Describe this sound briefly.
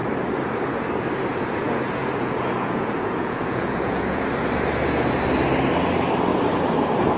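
Steady vehicle and traffic noise.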